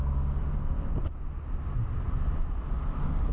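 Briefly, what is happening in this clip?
Volkswagen Polo's engine and exhaust heard from inside the cabin while driving, a steady low drone.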